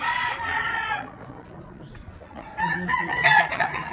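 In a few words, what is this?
rooster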